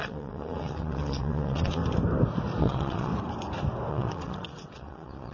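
Handling noise from a phone being carried about while filming: rustling and scraping with scattered sharp clicks over a low rumble.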